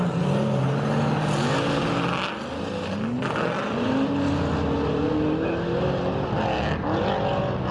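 Drift cars' engines revving hard, the note climbing and falling again and again as they slide sideways with tyres squealing.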